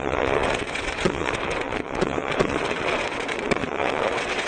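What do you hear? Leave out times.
Pyrokit 64 consumer firework going off: a continuous run of shots and star bursts under dense crackling.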